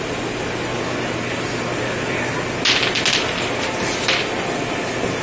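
A cluster of light, sharp clicks about halfway through, one louder and then three or four quick smaller ones, and a single click a second later, from a Yorkshire terrier puppy nosing at its food bowl and the dry kibble around it. A steady hiss sits underneath.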